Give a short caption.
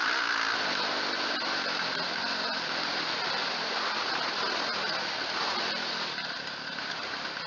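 Quad bike engine running as it is ridden over a rough dirt track, the throttle rising and falling.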